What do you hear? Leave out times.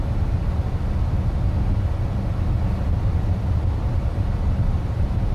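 Steady low road and tyre rumble inside the cabin of a moving Chrysler Pacifica Hybrid minivan.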